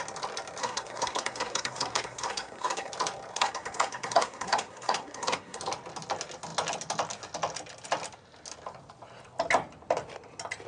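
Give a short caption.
Boat trailer tongue jack being hand-cranked to lower the coupler onto the hitch ball, its gears clicking rapidly with each turn.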